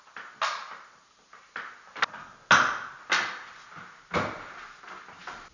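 Plastic clicks and knocks as mains plugs are pushed into white Wi-Fi smart plugs and the plugs are handled: about ten separate sharp knocks, the loudest around the middle.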